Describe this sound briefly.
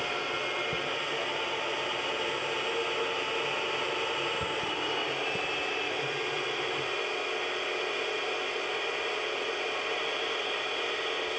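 Tormach PCNC 1100 CNC mill running as a lathe, its spindle turning acetal bar stock. It makes a steady machine whine and hiss, with a low hum that shifts pitch in steps a few times.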